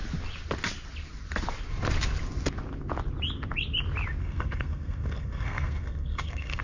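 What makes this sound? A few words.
footsteps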